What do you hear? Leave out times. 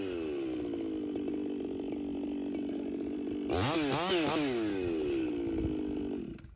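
Ported Echo CS-4910 two-stroke chainsaw idling off the wood.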